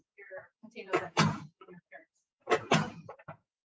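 Kitchen knife chopping vegetables on a cutting board: a few short, sharp knocks, coming in two pairs about a second and a half apart.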